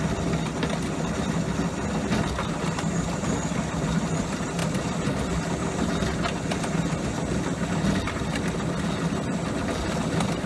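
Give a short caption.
A 7¼-inch-gauge steam locomotive running along the track, heard from its footplate: a steady, loud rumble of the engine and the wheels on the rails.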